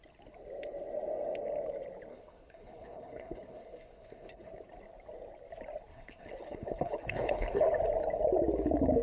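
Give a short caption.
Muffled underwater noise picked up by a submerged camera.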